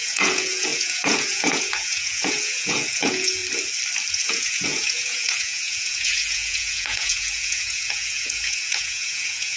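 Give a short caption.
Chopped onion, garlic and cumin seeds sizzling steadily in hot oil in a non-stick kadai.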